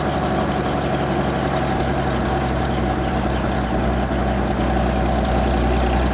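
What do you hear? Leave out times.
Robinson R44 helicopter's six-cylinder Lycoming piston engine running steadily at low power on the ground while the main rotor turns slowly.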